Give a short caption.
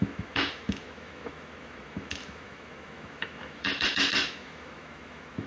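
Small, sharp metal clicks and taps as key pins are shaken out of a pin-tumbler lock plug and drop onto a pin tray: a few scattered clicks.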